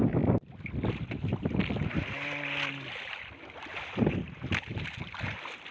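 Wind buffeting the microphone and choppy sea water splashing against a small wooden outrigger boat, with a few sharper splashes. The sound drops suddenly just under half a second in, and a short low pitched hum is heard about two and a half seconds in.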